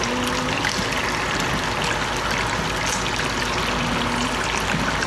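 Whole round scad frying in hot oil in a skillet: a steady sizzle with scattered crackles, and a sharp click just over three seconds in.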